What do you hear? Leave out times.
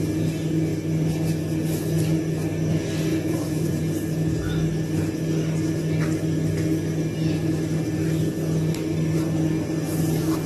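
Steady low hum of several tones, with a few faint soft taps as hands press and fold dough on a stone counter.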